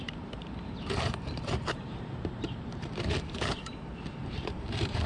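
Utility knife cutting through asphalt roof shingles, several short, uneven scraping strokes over a steady low hum.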